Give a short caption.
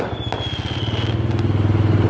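Fireworks going off: an irregular string of sharp cracks and bangs, several close together at times.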